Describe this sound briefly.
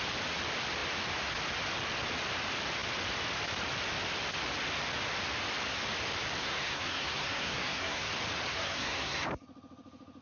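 Compressed air blasting out of an air compressor tank's pull-ring safety valve held open by hand.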